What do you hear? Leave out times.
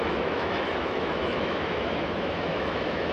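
Emirates Boeing 777-300ER's GE90 jet engines rolling along the runway: a steady, even jet noise.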